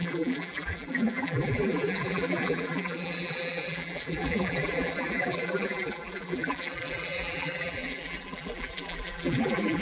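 Scuba breathing through a regulator, heard underwater: three bubbling exhalations a few seconds apart, with a softer hiss of inhaling between them.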